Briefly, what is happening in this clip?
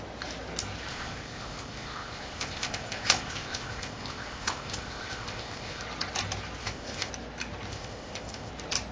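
Metal clicks and clinks from a four-jaw lathe chuck being handled and its jaws adjusted with a hex key: sharp, irregular taps scattered throughout, over a low steady hum.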